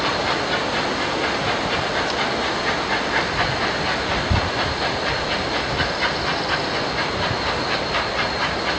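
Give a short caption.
Union Pacific 844, an Alco-built 4-8-4 steam locomotive, approaching under steam.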